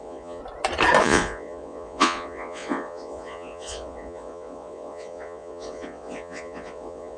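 Handling noises in a kitchen: a short rustling clatter about half a second in, then two sharp knocks, then faint small clicks over a steady room hum.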